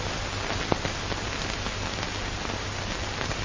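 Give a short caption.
Steady hiss with scattered sharp clicks and pops: the surface noise of an old archival film soundtrack.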